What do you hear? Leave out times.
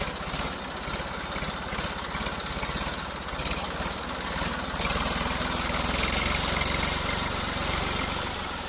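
An engine running throughout.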